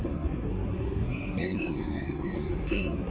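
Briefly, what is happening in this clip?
Scania K230UB city bus running, heard from inside the passenger cabin: a steady diesel engine and drivetrain drone with road rumble.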